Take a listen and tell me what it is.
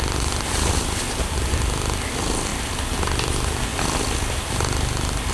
Sound effects > Animals
Subject : Pearl and Perran cats, mother and daughter, having their typical argument after snuggling. Probably Pearl cleaning Perran a bit too aggressively and Perran's retaliation escalating the situation until Pearl chases her... Date YMD : 2025 November 26 around 11h30 Location : Albi 81000 Tarn Occitanie France. Hardware : Dji Mic 3 as mic and recorder. Weather : Processing : Trimmed and normalised in Audacity. L= mic close to the cats. It gets bumped to there's a clip which I copy/pasted an attinuated unclipped version after. R = Mic on a drying rack 1.5m away ish. Notes : I was in the room, my desk is 1.5m away, so human noises may apply.